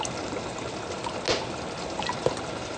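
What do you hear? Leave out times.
Cooking oil poured from a plastic bottle into an empty frying pan: a faint, steady trickle.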